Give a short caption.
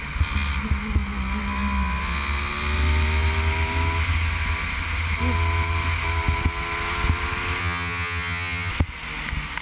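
Racing kart engine running hard on track, its note climbing on the straights and dropping as it slows for the corners, several times over.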